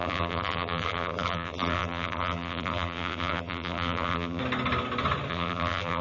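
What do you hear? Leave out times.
Tractor diesel engine running under load while pulling a reversible mouldboard plough through the soil, with an even pulsing beat.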